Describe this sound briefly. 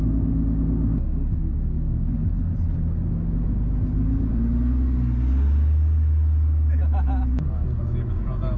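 Pickup truck driving on wet roads, its engine and road noise heard from inside the cab. Over it are a voice and held low tones that change pitch in steps.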